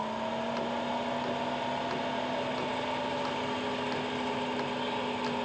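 Chinese diesel heater running, its combustion-air fan's hum stepping up in pitch right at the start as the supply voltage is raised to about 15.8 V, then holding a steady higher hum at about 2000 RPM before the controller can pull it back. Faint regular ticks, about one and a half a second, come from the fuel dosing pump.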